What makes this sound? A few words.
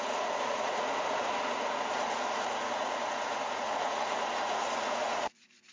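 sander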